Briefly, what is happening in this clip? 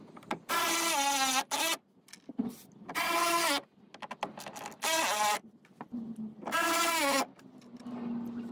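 Power drill-driver running in short bursts, about eight in all, its motor whine sliding up and down in pitch as it drives the screws of a plastic engine undertray home.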